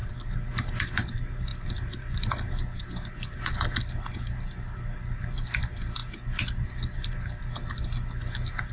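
Typing on a computer keyboard: a string of quick, irregular key clicks, over a faint low hum.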